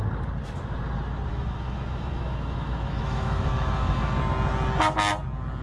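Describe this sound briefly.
Scania 143M truck's V8 diesel engine running as it drives slowly past, growing louder as it comes close.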